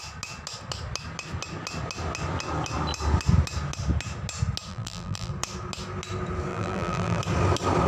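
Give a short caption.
Hammer blows on the steel body of a hydraulic bottle jack: a few irregular strikes.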